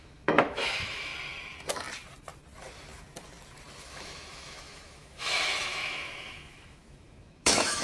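Glass shattering: a sudden crash about half a second in followed by a trailing shower of high fragments, with another burst of breaking a little before the end.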